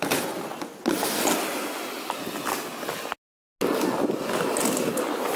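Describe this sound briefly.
Inline skate wheels rolling over asphalt.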